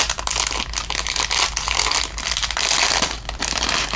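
Thin clear plastic bag crinkling and crackling as fingers work it open, in a busy run of small irregular crackles.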